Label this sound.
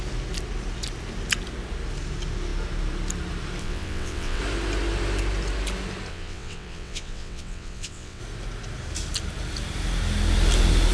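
spoon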